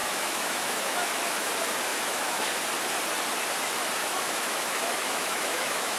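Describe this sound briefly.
Shallow canyon river rushing over and between boulders in rocky rapids: a steady, even rush of water.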